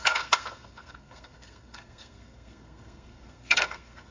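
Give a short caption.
Small hard parts being handled and fitted.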